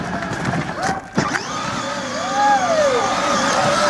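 Kid Trax Kia Soul ride-on toy car's electric drive motors whining steadily as it rolls off pavement onto grass, with a couple of sharp knocks about a second in.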